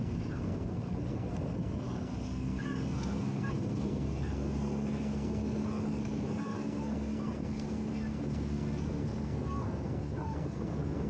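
Motorboat engine running steadily, with water rushing and wind on the microphone.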